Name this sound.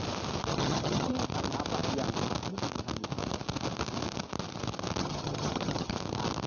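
crackling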